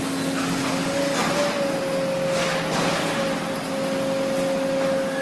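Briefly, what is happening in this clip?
Hay compression press and forklift machinery running: a steady humming drone that wavers briefly a couple of times, with several short bursts of hissing and clunking.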